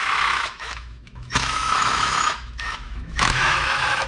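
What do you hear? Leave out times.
Intake manifold being unbolted and removed from a Corvette LS6 V8.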